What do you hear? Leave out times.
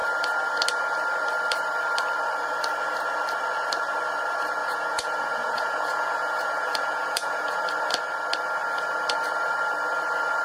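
Chef's knife slicing carrots on a wooden cutting board: scattered, uneven clicks of the blade meeting the board, faint under a steady hiss with a constant high tone.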